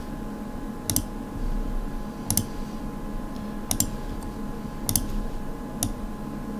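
Computer mouse clicking five times, roughly a second apart, over a faint steady hum.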